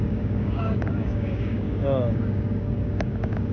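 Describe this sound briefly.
Steady low drone of a car's engine and road noise heard from inside the moving car, with faint passenger voices now and then.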